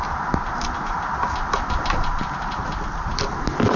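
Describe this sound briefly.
Tools and small metal bike parts being handled on a work surface.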